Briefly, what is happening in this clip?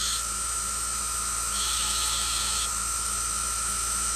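Belt grinder running with a steady whine and hum while a small piece of steel is pressed to the belt in four stretches of hissy grinding.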